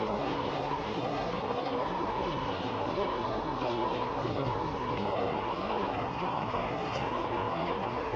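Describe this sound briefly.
Vande Bharat Express (Train 18) electric multiple unit running through a station non-stop at about 130 km/h.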